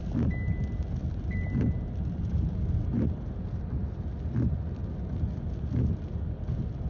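Steady low rumble inside a car driving in hurricane rain, with a sharp thud about every second and a half, typical of windshield wipers on each sweep. A high beeping chime sounds once a second during the first two seconds.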